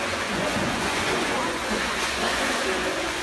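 Steady splashing and rush of swimming-pool water as a small child paddles along the edge.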